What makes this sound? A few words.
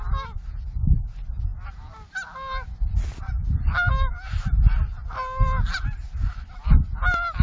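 goose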